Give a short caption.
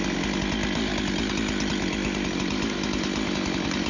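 Two-stroke Jonsered chainsaw engine idling steadily, with no revving.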